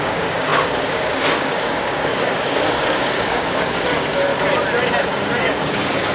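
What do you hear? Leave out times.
Antique cars' engines running as the cars drive slowly past one after another.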